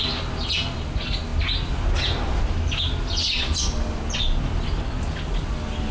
福安宮, Baisha Township - In front of the temple
In front of the temple, Birds singing, Mechanical sound in the distance
Zoom H6 + Rode NT4
Penghu County, Baisha Township